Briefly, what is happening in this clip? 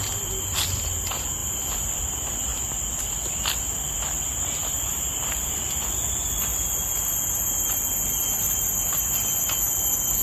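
Steady, high-pitched drone of a tropical forest insect chorus, several unbroken ringing tones held together, with a few faint scattered ticks.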